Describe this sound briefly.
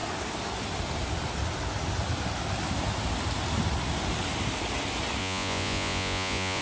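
Creek water running high and rushing over a low concrete spillway, tumbling as white water into the pool below: a steady, unbroken rush.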